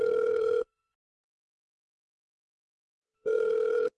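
Telephone ringback tone of an outgoing call waiting to be answered: a steady tone that sounds for about a second, goes silent for over two seconds, then rings again near the end.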